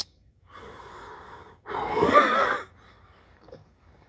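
A Case full-size trapper pocketknife's blade snapping shut: one sharp click right at the start, a sign of strong snap. A breathy exhale follows, then the loudest sound, a drawn-out wordless vocal exclamation about two seconds in.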